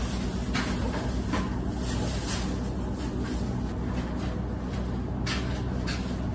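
Plastic garbage bag rustling and footsteps on a hard floor as the bag is carried in and set down: a few short rustles and scuffs over a steady low hum.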